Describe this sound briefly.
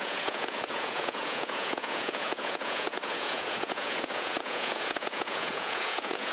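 Ground-launched fireworks going off in a continuous, loud, dense crackle of countless rapid small pops over a steady hiss, with no break.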